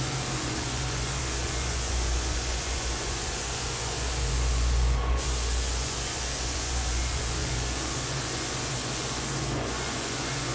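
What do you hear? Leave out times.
Continuous-belt drum floor sander with 60-grit paper running steadily at full power, cutting down through a maple floor, with its dust-containment vacuum running alongside.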